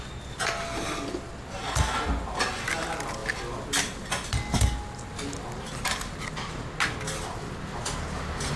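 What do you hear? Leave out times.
Eggs being tapped and cracked open one after another against the rim of a small ceramic bowl: a series of sharp taps and shell cracks.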